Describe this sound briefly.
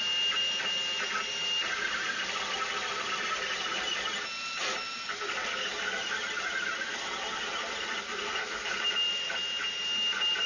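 Printrbot Play desktop 3D printer printing in PLA.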